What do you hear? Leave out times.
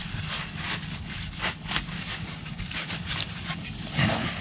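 Scattered rustles, scrapes and light knocks of a bamboo tube trap being handled and pressed into a land-crab burrow among dry leaves and soil.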